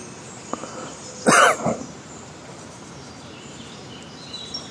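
A man coughs once, loud and sudden, about one and a half seconds in, with a smaller cough right after.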